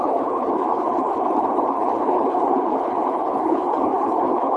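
Steady low hiss of background room noise, with a couple of faint small clicks as a plastic candy container is handled.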